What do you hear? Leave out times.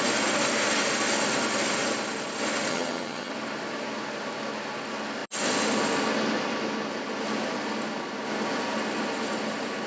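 Boxford metal lathe running steadily with a humming drive while a carbide-insert tool turns down the outside diameter of a bush. The cut swells louder and hissier in several stretches.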